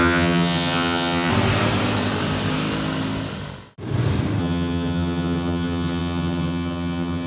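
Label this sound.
street traffic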